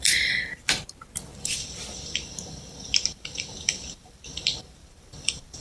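A sharp click, a second click a moment later, then a scattering of faint, irregular high ticks and crackles.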